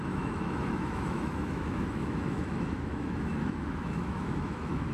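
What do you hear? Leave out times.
Steady road traffic.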